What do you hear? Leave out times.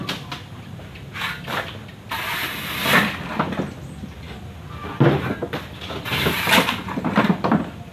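Gravel being shovelled off the bed of a small pickup truck.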